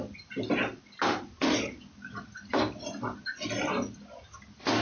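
A spatula stirring a thick curd-and-cucumber mixture in a pan: soft wet squelching with irregular scrapes and taps of the spatula against the pan, a few of them sharper.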